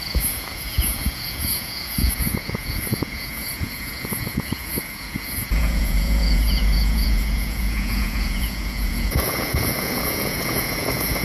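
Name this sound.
insects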